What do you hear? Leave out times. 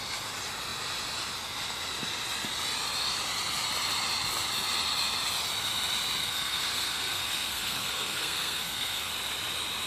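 Pyrotechnic torch (hand flare) burning with a steady hiss, its high rushing tone wavering slightly.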